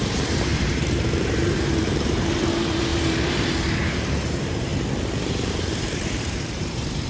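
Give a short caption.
Steady road traffic, mostly motorbikes with some cars, passing along the bridge roadway close by.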